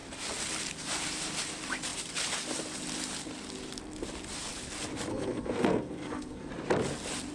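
Heavy oak firewood rounds knocking and thudding as they are pushed and shifted in a utility vehicle's cargo bed, with a loud knock just after the start and a few more later. A steady rustling hiss runs under them.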